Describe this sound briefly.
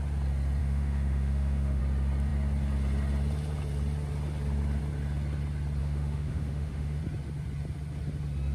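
Komatsu D20P bulldozer's diesel engine running steadily while working.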